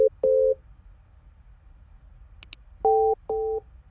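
Telephone keypad tones from a Skype dial pad: a pair of short beeps right at the start, then a mouse click and a second pair of short beeps about three seconds in, at a different pitch. Each beep lasts about a third of a second.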